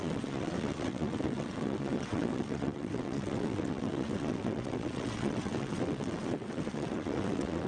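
Steady wind noise buffeting the microphone, over the rush of water.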